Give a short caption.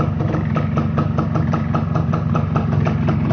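Yamaha SS110's small two-stroke single-cylinder engine idling steadily.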